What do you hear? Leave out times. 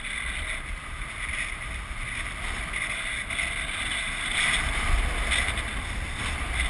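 Snowboard sliding down groomed snow, its edge hissing and scraping in swells as the rider turns, with wind rumbling on the microphone.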